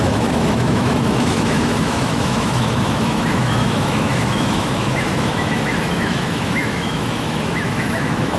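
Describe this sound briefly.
Steady outdoor background rumble.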